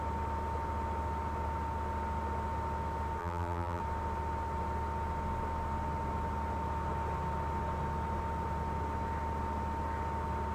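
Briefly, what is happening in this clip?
Steady hiss with a low hum and a constant high-pitched whine, like electrical noise on an open recording line.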